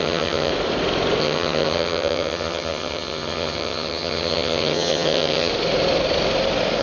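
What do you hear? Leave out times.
Go-kart engines running under load from onboard a rental kart, the engine note rising and falling as the kart accelerates and lifts off through the corners, with other karts running close by.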